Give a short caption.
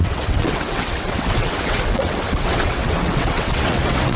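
Fast creek water rushing around a whitewater kayak through a riffle.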